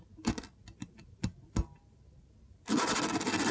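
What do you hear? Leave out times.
An acoustic guitar scratched and rubbed by hand as a percussion instrument.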